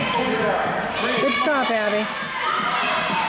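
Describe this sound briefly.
A soccer ball being kicked and bouncing on a gym's hardwood floor, with thuds throughout, under children and spectators calling out in a large gym hall.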